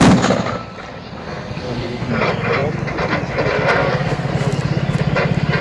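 A recovered crude bomb detonated by a bomb disposal team: one sharp, very loud blast with a rumbling echo that fades over about a second. A low pulsing drone and voices follow.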